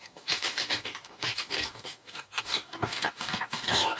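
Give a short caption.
Hydraulic bottle-jack press pushing a rubber bushing through the eye of an aluminium Audi A8 upper control arm.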